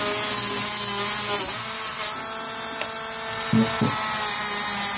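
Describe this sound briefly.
Bench grinder running with a wire wheel scrubbing rust off the metal parts of a 1940s toy piano: a steady motor hum under a harsh scratching hiss.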